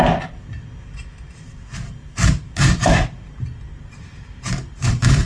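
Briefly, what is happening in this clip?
Chinese cleaver slicing a white radish on a wooden cutting board.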